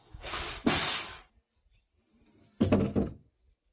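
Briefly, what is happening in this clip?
Wooden knocks and scraping clatters as timber is handled on a roof frame.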